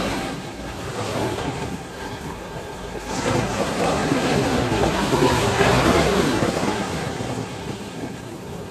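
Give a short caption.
Sea surf breaking and washing against a rocky shore.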